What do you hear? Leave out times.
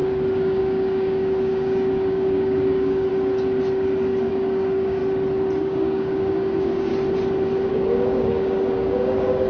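Storm wind howling.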